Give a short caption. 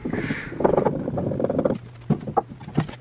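A plugged-up plastic glue bottle being squeezed, sputtering.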